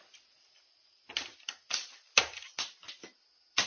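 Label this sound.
chopping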